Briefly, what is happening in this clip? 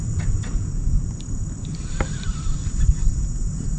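Steady high-pitched chorus of insects, over a low rumble and a few faint clicks.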